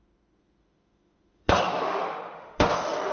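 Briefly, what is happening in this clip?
9mm pistol firing steady aimed shots, each a sharp crack with a ring of struck steel trailing after it.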